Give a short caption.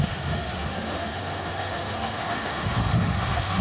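Crawler bulldozer tracks squealing and clanking over a steady diesel engine rumble, with a few short rising squeaks.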